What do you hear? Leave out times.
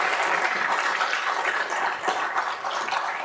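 Audience applauding, dense and steady.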